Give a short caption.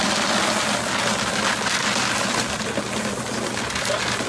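Dry dog kibble pouring from a bag into a plastic storage bin.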